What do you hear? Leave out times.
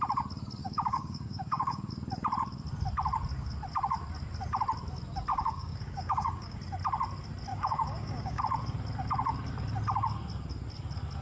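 Blue-throated barbet calling.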